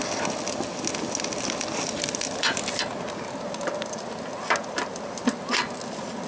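Wood fire crackling and hissing inside a homemade ammo-can stove burning sticks, with scattered sharp pops.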